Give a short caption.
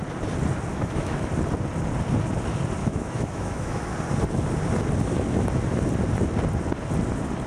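Steady wind buffeting the microphone of a Honda CBR600RR sportbike ridden at motorway speed in heavy rain, with the motorcycle running underneath it.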